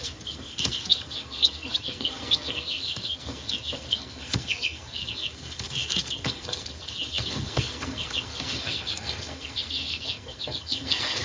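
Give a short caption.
A brood of three-week-old chicks peeping in a brooder: many short, high chirps overlapping without a break, over faint low knocks.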